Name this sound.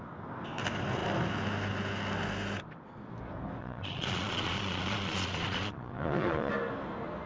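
welder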